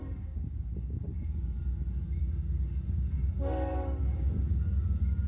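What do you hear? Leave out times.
Union Pacific diesel locomotive air horn sounding a series of long and short blasts, each a chord of several steady tones, over the low rumble of the locomotive's diesel engine.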